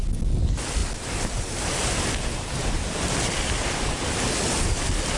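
Wind blowing across the microphone: a low buffeting rumble that changes about half a second in to a steady, even hiss.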